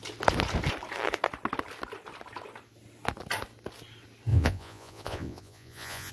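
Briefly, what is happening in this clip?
Hands working a plastic applicator bottle of tile grout whose nozzle has clogged.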